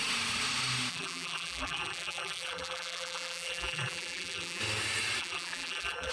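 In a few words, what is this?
power tool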